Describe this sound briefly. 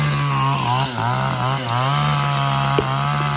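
Chainsaw cutting into logs, its engine held at high revs.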